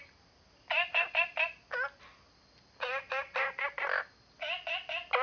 綠屋民宿, 桃米里 Taiwan - Frogs chirping
Frogs chirping, Ecological pool
Zoom H2n MS+XY
Nantou County, Taiwan, 16 September